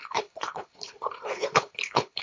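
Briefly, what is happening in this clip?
Close-miked chewing of thick jjajang ramen noodles, with many small wet mouth clicks and smacks.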